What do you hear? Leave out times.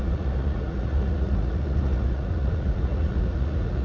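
Steady low rumble of a heavy truck's engine and road noise, heard from inside the cab while cruising at highway speed.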